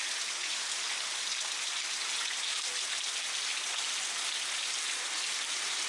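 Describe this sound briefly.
Steady rain falling: a dense, even hiss with individual drops ticking close by.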